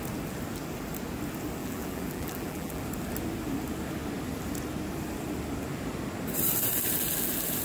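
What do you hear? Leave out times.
Oil sizzling and frying in an open pressure cooker on a camping gas stove, the first step of cooking dal.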